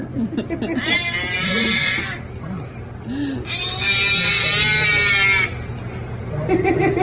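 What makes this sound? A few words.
baby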